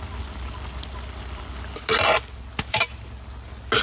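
Metal ladle scraping through cooked rice in a large aluminium pot, with two sharp knocks against the pot about three seconds in and another scrape near the end.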